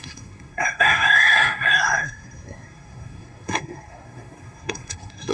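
One loud, drawn-out animal call about half a second in, lasting about a second and a half and ending in a short separate note. A few faint clicks follow.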